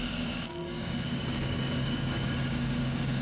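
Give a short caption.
CNC wood lathe turning a wooden spindle, its tool taking a 2 mm cut: a steady motor whine over the hiss of the cut. The motor tones change a few times as the tool moves along the workpiece.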